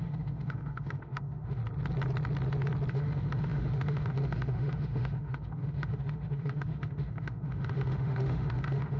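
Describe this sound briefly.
Steady, loud rush and rumble of riding a Xiaomi M365 Pro electric scooter along a path.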